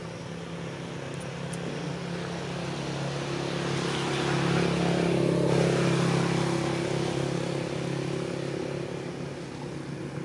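A motor vehicle's engine passing by: a steady drone that swells to its loudest about five seconds in, then fades away.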